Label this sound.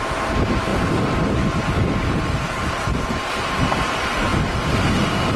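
wind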